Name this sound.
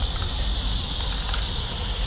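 spray can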